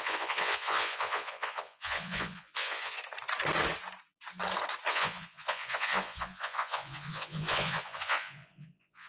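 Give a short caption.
Steel scissors cutting through a sheet of painted paper.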